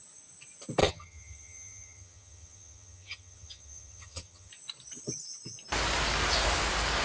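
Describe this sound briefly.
Steady high-pitched insect drone with a few scattered knocks.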